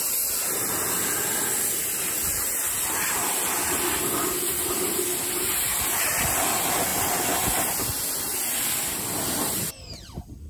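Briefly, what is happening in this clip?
Pressure-washer jet of water spraying steadily against a car's alloy wheel and tyre, rinsing off the wheel cleaner.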